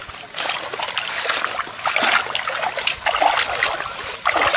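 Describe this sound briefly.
People wading through a shallow stream.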